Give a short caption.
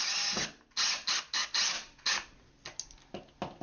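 Cordless drill/driver driving a screw through a metal bracket into a wood stud behind drywall. It runs in many short trigger bursts.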